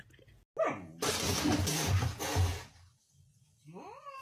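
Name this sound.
dog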